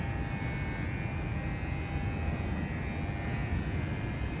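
Steady distant rumble with a faint steady whine from a Shinkansen train approaching along the elevated tracks, still far off, holding an even level.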